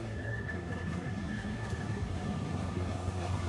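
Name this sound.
freight train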